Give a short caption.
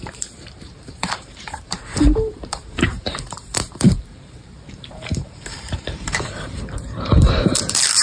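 Fingernails picking at and peeling the plastic seal on a Mini Brands capsule: scattered small clicks and crinkles.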